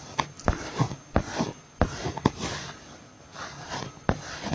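Fingers tapping and swiping on a smartphone's touchscreen, picked up by the phone's own microphone. About five sharp, irregularly spaced taps with softer clicks and faint rubbing between them, and a quieter stretch in the middle.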